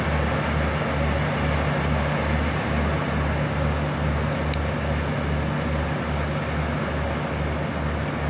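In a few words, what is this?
boat engine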